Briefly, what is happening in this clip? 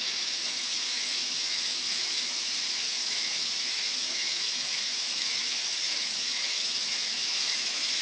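Several small K'NEX electric motors and their plastic gear trains running, a steady high whirring and rattling of plastic gears.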